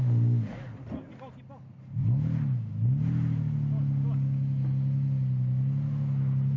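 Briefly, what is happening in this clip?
Toyota Tacoma pickup's engine revving up and down under load as it crawls up a steep slickrock step on an open front axle.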